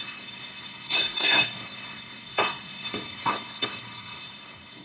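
Flat steel spatula stirring cooked onions and tomatoes in a metal kadai, clinking against the pan. Two sharp, ringing clinks come about a second in, then four lighter taps follow over the next few seconds.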